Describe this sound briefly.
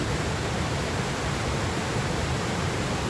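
Floodwater of a swollen river in a flash flood, a loud, steady rush of water.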